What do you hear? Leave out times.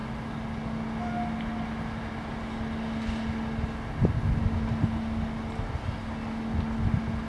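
A steady low hum over a background rumble.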